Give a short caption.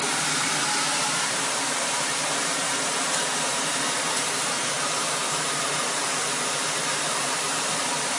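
Vacuum cleaner running steadily through its hose and brush attachment as it is drawn over a dog's coat: a steady motor hum with a rush of air, surging louder and hissier a few short times.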